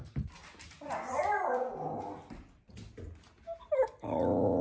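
Dogs growling and yipping at each other: short yips falling in pitch at the start and just before four seconds, a rougher growl in between, and a long, loud growl in the last second.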